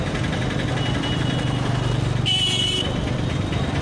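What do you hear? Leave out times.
Busy street traffic: motorcycle and rickshaw engines running steadily.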